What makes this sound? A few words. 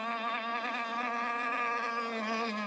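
RC boat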